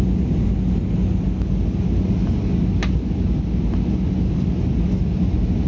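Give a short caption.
Steady cabin noise of an Airbus A320 descending on approach, heard from inside at a window seat: a loud, even rumble of engines and airflow with a constant low hum.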